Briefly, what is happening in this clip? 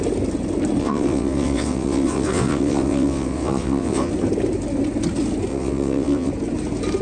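A crowd of pigeons cooing together inside slatted metal transport crates, a dense, steady murmur of calls.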